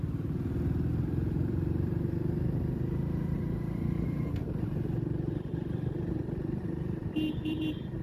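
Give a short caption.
Motorcycle engine running steadily while riding through city traffic.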